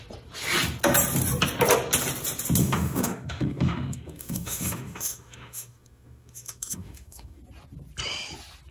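Handling noise: small hand tools being picked up and moved about on a truck's tailgate, a run of irregular scrapes, scuffs and light clinks in the first half, then a brief rubbing sound near the end.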